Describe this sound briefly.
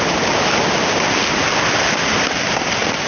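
Steady rushing of wind on the microphone, with scattered footsteps on asphalt.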